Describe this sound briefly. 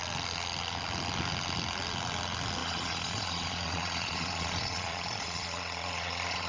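Tractor diesel engine running steadily at constant revs while dragging a heavy load over sand, its black smoke the sign of an engine working under hard load.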